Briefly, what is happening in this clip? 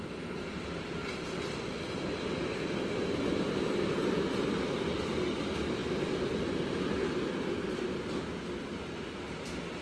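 A long freight train of flat wagons, some carrying tank containers, passing at speed. Its wheels make a continuous loud rumble and clatter on the rails that swells and eases as the wagons go by, with a faint high wheel whine over it.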